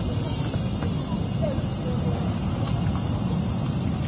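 Insects chirring in a steady, high-pitched drone, over a low background rumble.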